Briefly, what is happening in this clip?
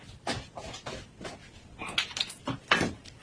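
Close-miked eating sounds.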